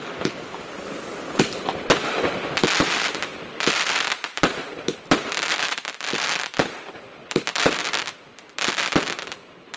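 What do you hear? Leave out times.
Total FX Caged Tiger Unleashed firework barrage firing.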